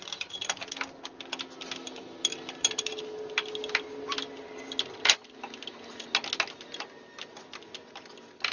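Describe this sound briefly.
Rapid, irregular metal clicks and knocks as an Evinrude 40 HP outboard's lower unit gear case is worked up into the exhaust housing to mate the drive shaft.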